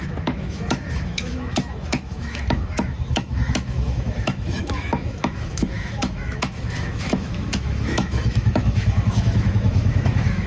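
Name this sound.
knife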